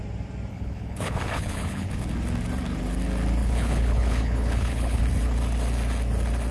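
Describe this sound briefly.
Electra AAA airless arc gouging rod burning into steel.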